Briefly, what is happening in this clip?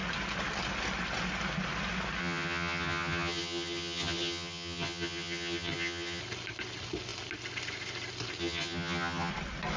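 Kimchi, shrimp and sauce sizzling in a nonstick frying pan while a spatula stirs and scrapes, tapping sharply against the pan many times.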